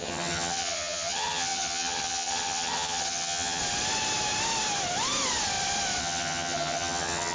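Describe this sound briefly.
Brushless motors and 5-inch three-blade props of an FPV racing quadcopter, recorded from the onboard camera.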